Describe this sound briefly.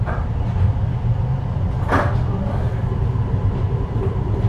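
JR Hokkaido 733-series electric train running between stations, heard from inside motor car MoHa 733-1002.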